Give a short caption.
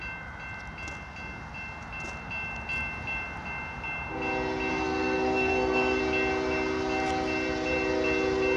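A grade-crossing bell rings steadily while an approaching diesel freight locomotive sounds its horn.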